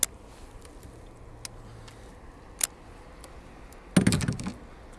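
A few sharp single clicks, then a loud hollow knocking clatter about four seconds in, from gear knocking against a kayak.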